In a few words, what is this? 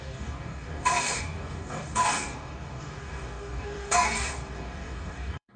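food bowl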